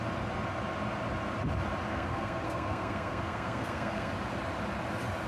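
Amtrak ACS-64 electric locomotive standing powered up, its cooling blowers running: a steady whirring rush with a thin high whine. A dull thump just under one and a half seconds in.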